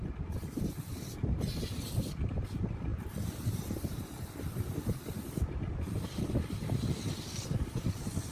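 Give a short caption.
Wood being rubbed and scraped with an abrasive tool.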